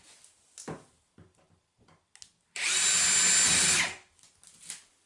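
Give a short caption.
Cordless drill working at a bathtub's rim flange: short stop-start bursts with clicks and rustling.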